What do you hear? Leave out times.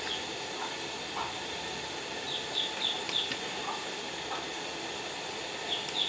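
Large aluminium pot of rice and water at a rolling boil, a steady bubbling hiss, with a steel ladle stirring and now and then knocking against the pot. Short high chirps come in small groups over it.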